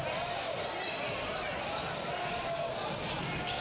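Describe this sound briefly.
Basketball being dribbled on a hardwood gym court, with a steady mix of voices from players and the crowd.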